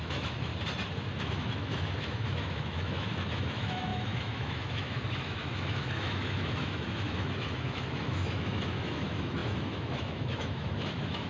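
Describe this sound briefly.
Freight train of steel hopper wagons rolling steadily past: a continuous rumble of wheels on rail with many quick clicks and rattles as the wheels cross rail joints.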